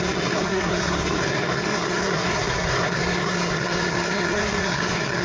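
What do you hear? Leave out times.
Motorcycle engine running steadily at cruising speed, with wind and road noise on the exposed camera.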